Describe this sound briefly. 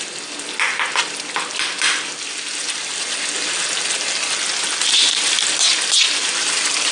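Tomato sauce with pork pieces sizzling in a small non-stick frying pan, with a steady hiss, while a metal spoon stirs and scrapes against the pan.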